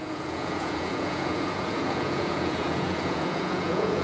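Steady background noise of an open courtyard: an even rushing hiss with a low rumble and no distinct voices, bells or knocks.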